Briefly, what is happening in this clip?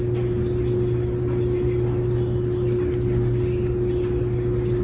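Steady low hum with one held tone and no change: room tone with no distinct events.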